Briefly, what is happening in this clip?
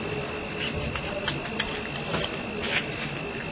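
Irregular light clicks and taps of small objects being handled by hand, with a few sharper ones, over a faint hiss and a steady thin high whine.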